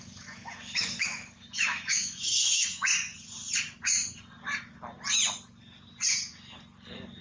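A rapid string of about a dozen short, high-pitched squawking calls, some sliding up or down in pitch, which stop about six and a half seconds in.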